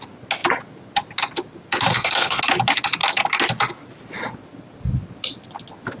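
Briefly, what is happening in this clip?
Typing on a computer keyboard: quick runs of keystrokes in several bursts, with short pauses between them.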